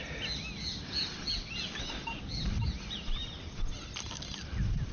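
Birds chirping in quick, repeated arched calls, then a single sharp click about four seconds in as a piece of drink can is set down on a concrete ledge, with a few low thumps of movement.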